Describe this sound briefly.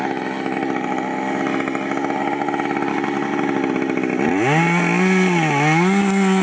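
Two-stroke chainsaw running at a steady speed.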